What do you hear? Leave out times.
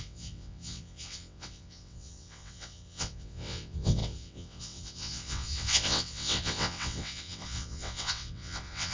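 Lego minifigure blind-bag packet being torn open and crinkled in the hands, with its paper leaflet unfolded and rustling.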